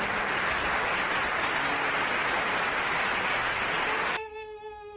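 A loud, even burst of applause, edited in, that starts and cuts off abruptly after about four and a half seconds. It is followed by a single held vocal note that falls slightly.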